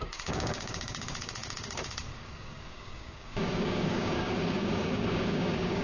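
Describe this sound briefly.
Kitchen tap water running for a long steady stretch, with a few light clinks along the way.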